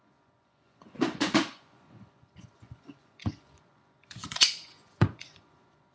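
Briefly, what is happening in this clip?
Irregular knocks, scrapes and rustles of a Panini National Treasures trading-card box being unboxed: the cardboard sleeve slides off, the wooden case opens, and the small card boxes inside are lifted and set down. The sounds come in short clusters with quiet gaps between them.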